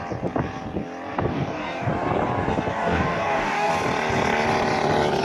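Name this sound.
motor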